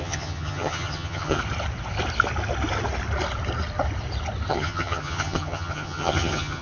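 Alaskan Malamute wading through a shallow river, its legs splashing and sloshing the water in many small, irregular splashes over a steady low rumble.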